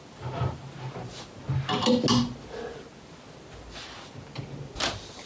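Clothes hangers clacking and knocking against a wardrobe rail as garments are handled, a few separate sharp clicks with the loudest pair about one and a half seconds in and another near the end.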